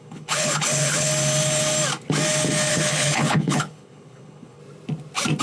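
Cordless drill boring into a fridge's interior ceiling, run twice for about a second and a half each with a brief pause between, a steady motor whine over the noise of the bit cutting. A few light knocks follow about five and a half seconds in.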